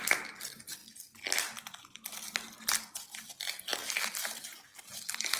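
Plastic bubble wrap crinkling and rustling in irregular crackly bursts as gloved hands unwrap it.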